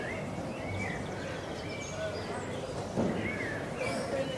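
Daytime town-square ambience soundscape: small birds chirping over a faint murmur of distant voices, with a soft knock about three seconds in.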